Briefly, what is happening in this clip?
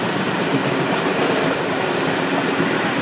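Three-cylinder class 41 steam locomotive 41 096 working hard, its exhaust beats coming in a fast, steady chuff.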